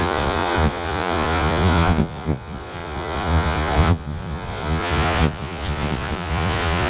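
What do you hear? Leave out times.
Shallow rocky stream running over stones.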